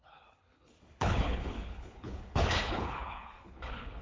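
Two kicks landing on a hanging heavy bag, about a second and a half apart, each a loud smack with a long fading trail.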